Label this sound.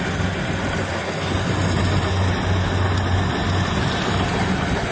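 combine harvester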